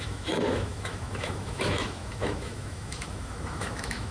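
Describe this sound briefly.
Scattered knocks and clicks of wooden boards and cordless tools being handled on a concrete floor.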